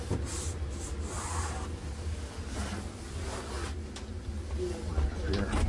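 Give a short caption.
Clicks and knocks of people moving about inside an RV, over a low rumble of camera handling.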